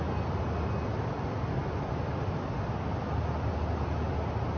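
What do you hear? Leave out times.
Steady cabin noise of a Boeing 777-200 in flight: an even rushing noise of engines and airflow, heaviest in the low bass, holding at one level.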